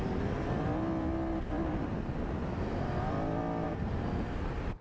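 Triumph Tiger 1200 Rally's three-cylinder engine pulling hard under the rider, its pitch holding about a second in, dipping, then climbing again around three seconds in as the throttle is worked, over heavy wind and tyre rumble. The sound falls away sharply near the end as the throttle is shut.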